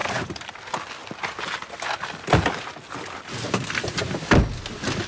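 Military packs and kit being loaded into a car's open boot and people climbing in: rustling of gear and knocks throughout, with two heavy thumps about two and a half and four and a half seconds in.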